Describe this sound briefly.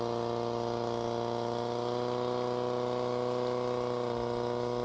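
Portable fire pump engine revved up, its pitch rising.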